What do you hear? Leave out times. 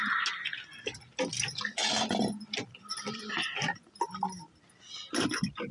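People eating rice and curry by hand from steel plates: faint, irregular clicks and smacks of chewing and of fingers working the rice against the metal plates.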